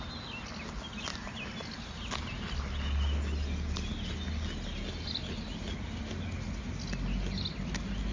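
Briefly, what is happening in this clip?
Outdoor pasture ambience.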